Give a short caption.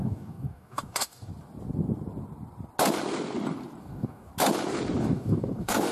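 Rapid semi-automatic fire from a muzzle-braked Noreen BN36 rifle in .30-06: about twenty loud shots, each trailing a long echo.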